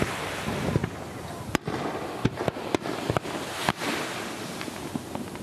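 Aerial fireworks shells bursting in a series of sharp bangs. The loudest comes about one and a half seconds in, several more follow in quick succession a second or two later, and one more comes near the end, over a continuous low rumble of the display.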